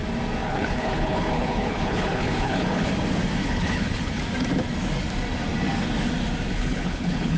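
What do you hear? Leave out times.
Empty coal cars of a CSX freight train rolling past.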